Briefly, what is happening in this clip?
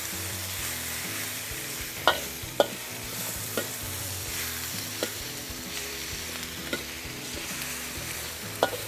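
Vegetables sizzling in a very hot wok as they are stir-fried, with a metal wok spatula scraping and clacking against the pan now and then.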